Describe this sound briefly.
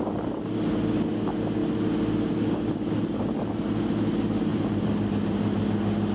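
Boat engine running under way, with water rushing past the hull.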